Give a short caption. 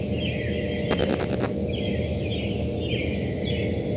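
Distant metal casting plant running: a steady industrial hum with a held higher tone, under a dense layer of high chirping.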